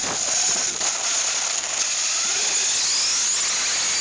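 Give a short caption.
Onboard sound of a Tamiya Blazing Star RC car on its TA-01 four-wheel-drive chassis, driving over asphalt: electric motor and gear whine rising and falling with speed over a rough rolling noise.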